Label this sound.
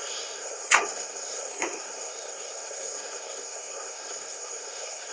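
cabinet door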